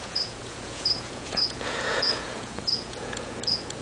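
A cricket chirping faintly and steadily, one short high chirp about every two-thirds of a second. A few faint clicks and a soft rustle about two seconds in.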